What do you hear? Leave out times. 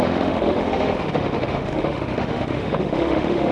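Single-cylinder four-stroke KTM trail bike engine running steadily under load, its pitch wavering a little with the throttle, heard close up from a helmet camera.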